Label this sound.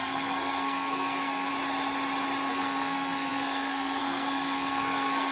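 hair dryer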